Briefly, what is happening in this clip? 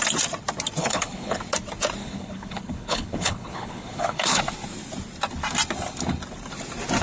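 Plastic wiring-harness connectors and bundled wires being handled and plugged into the back of a car stereo head unit: irregular clicks, rattles and rustling of cables.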